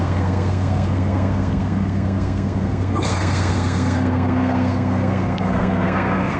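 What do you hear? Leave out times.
Vehicle engine idling steadily with a low hum.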